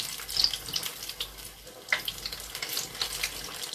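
Battered sweet potato deep-frying in a pan of hot oil: a steady sizzle with scattered small crackles and pops.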